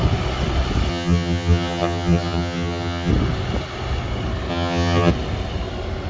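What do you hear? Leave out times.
Diesel dump truck engine running hard as the hydraulic hoist tips the body higher.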